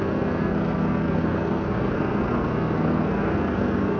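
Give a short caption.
Husqvarna LTH 174 lawn tractor's petrol engine running steadily at working speed while the rig mows grass, heard from the driver's seat, with small rises and dips in pitch.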